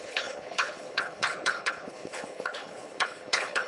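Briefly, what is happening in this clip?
Chalk writing on a blackboard: faint, irregular taps and short strokes.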